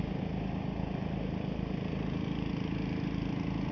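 A small engine driving the mining pumps runs steadily, over muddy water and gravel rushing down a wooden sluice.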